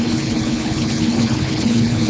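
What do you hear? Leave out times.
A motor hums steadily under loud, rushing noise like wind on the microphone.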